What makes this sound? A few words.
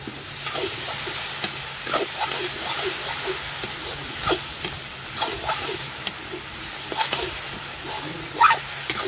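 frying food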